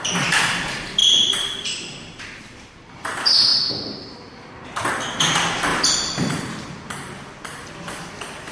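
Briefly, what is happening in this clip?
Table tennis doubles rally: the ball is struck back and forth, each hit on a racket or the table a sharp click with a short, high ringing ping.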